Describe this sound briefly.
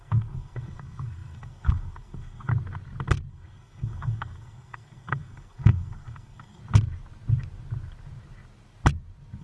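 Small fishing boat rocking on ocean swell: water slapping against the hull, with irregular sharp knocks over a constant low rumble.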